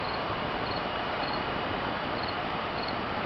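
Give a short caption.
Low steady background hiss with an insect chirping in a regular, high-pitched pattern.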